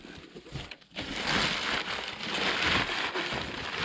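Cardboard box being opened by hand, packing material rustling and crinkling, setting in about half a second in after a few light knocks.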